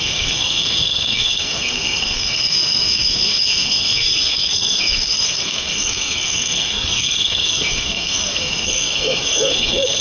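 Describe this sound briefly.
Night insect chorus of crickets: several overlapping high-pitched trills, some steady and some repeating in pulses.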